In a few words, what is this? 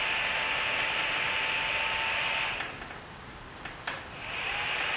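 cooling fan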